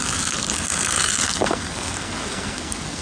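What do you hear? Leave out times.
Hot water being poured from a Jetboil stove's cooking cup into paper instant-noodle cups, with two louder stretches of pouring and a few light knocks.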